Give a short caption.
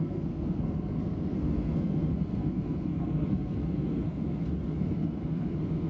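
Steady cabin noise of a Boeing 737-700 taxiing, heard from a seat over the wing: a low, even drone from its CFM56-7 turbofans at taxi thrust, with no rise in power.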